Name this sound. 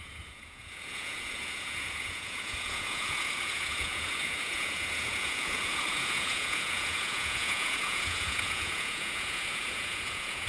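river rapids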